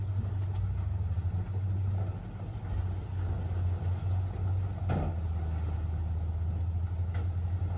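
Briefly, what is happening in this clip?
Dump truck diesel engine running steadily while the raised tipper bed unloads dirt and rock, with clusters of knocks and clatter from the falling rocks.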